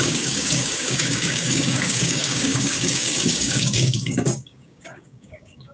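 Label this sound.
water tap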